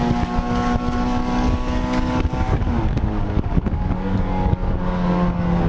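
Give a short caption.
Honda Civic Si HPD touring car's four-cylinder engine at race pace, heard from inside the stripped cabin.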